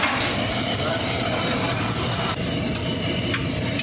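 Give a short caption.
Kachoris deep-frying in a large iron kadai of hot oil: a steady sizzle under a loud, steady low rumble, with a few light clinks of the metal slotted ladle against the pan.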